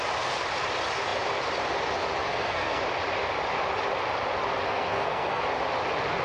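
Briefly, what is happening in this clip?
Airbus A380's four Rolls-Royce Trent 900 turbofans as it lands and rolls out on the runway.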